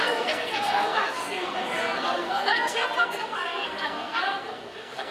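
Many voices chattering at once, a loud overlapping hubbub of conversation with no single voice standing out.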